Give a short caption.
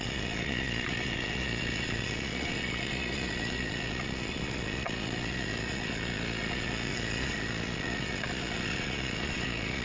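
Sound heard through water and a camera housing.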